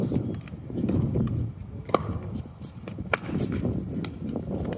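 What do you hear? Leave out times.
Pickleball paddles striking a hard plastic ball during a rally: sharp pops.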